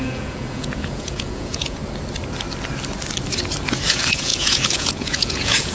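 A person chewing a fried chicken nugget with the mouth closed: soft wet mouth clicks and small crunches, sparse at first and more frequent over the last couple of seconds.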